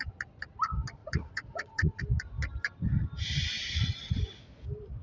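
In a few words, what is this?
puppy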